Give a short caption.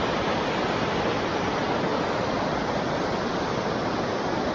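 Fast, turbulent river rushing over rocks: a steady, even rush of water.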